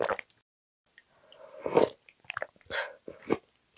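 Close-miked slurp of budae-jjigae broth from a wooden spoon, building up and peaking about two seconds in, followed by a few short mouth sounds as the broth is tasted.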